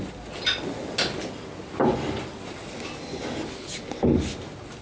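Wooden knocks and clunks from hand work on a wooden dinghy's centreplate case and seat: one loud thump at the very start, then separate sharper knocks about two seconds and about four seconds in, with a few light clicks between.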